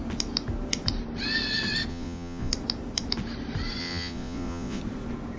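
Handheld motorized implant driver turning an orthodontic anchor screw into the jawbone in short runs of about a second, each a motor whine under a steady high tone, starting again about every two and a half seconds. Sharp clicks fall between the runs.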